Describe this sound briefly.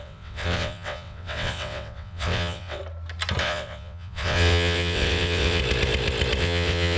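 Chainsaw on an Alaskan chainsaw mill, started after a string of short strokes.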